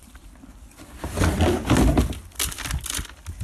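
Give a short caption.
A horse eating grain feed from a plastic feed bucket.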